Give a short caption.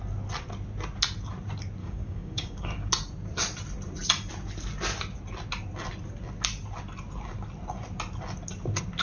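Close-up eating sounds: irregular wet mouth clicks and chewing while fingers pick through pounded long-bean salad on a metal tray, over a steady low hum.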